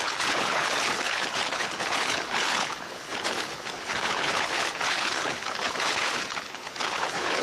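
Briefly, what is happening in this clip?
Plastic all-purpose tarp crinkling and rustling as it is folded and bundled up by hand, in repeated loud surges.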